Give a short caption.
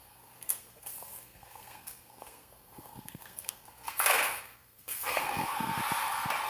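A cat at play on a wooden floor.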